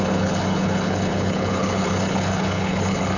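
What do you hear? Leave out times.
Excavator-mounted vibratory hammer driving a 6 m Nippon steel sheet pile into the ground: a loud, steady, buzzing drone.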